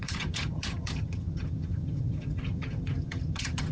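Irregular light clicks and taps of a tint brush pressing hair colour through a clear plastic film over a mannequin's hair. The clicks bunch together shortly after the start and again near the end, over a faint steady low hum.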